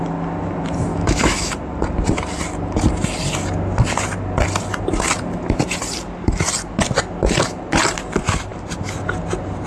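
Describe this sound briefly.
Close-up crunching and chewing of powdery frozen ice coated in matcha powder, bitten off a spoon.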